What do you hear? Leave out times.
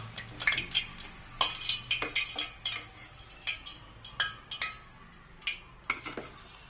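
Paal bun dough frying in hot oil in a steel kadai, sizzling and crackling, while a steel slotted spoon clinks and scrapes against the pan in many sharp, irregular ticks as the fried buns are lifted out.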